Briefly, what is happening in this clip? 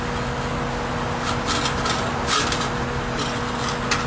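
Tin cans of a homemade coal riser and coffee-can grill knocking and rubbing as they are handled.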